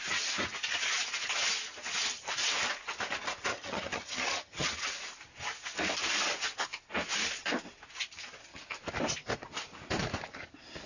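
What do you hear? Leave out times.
Push broom sweeping dry debris across a hard kitchen floor in short, irregular strokes, with scattered bits clicking as they are pushed along.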